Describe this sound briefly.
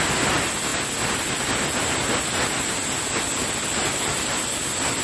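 Pigeon pressure cooker's weighted whistle valve blowing off steam: a hiss builds.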